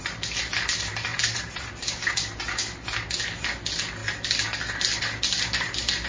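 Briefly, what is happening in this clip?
Aerosol spray paint can spraying.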